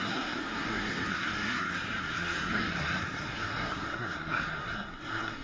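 A pack of motocross bikes racing past into the first turn, many engines revving together in one continuous loud drone.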